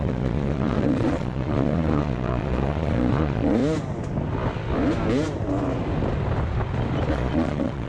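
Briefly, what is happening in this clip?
2017 KTM 250 XC-W two-stroke dirt bike engine under load on a trail, revving up and down repeatedly as the throttle is worked, with sharp rises in pitch several times.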